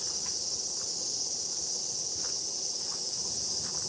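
Steady, high-pitched insect chorus, unbroken and even throughout.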